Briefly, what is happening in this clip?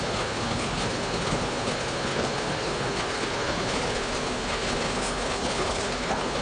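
Workshop air compressor running steadily, an even hum and hiss.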